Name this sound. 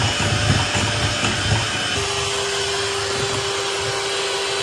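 hand mixer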